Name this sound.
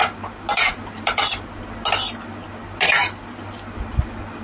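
cutlery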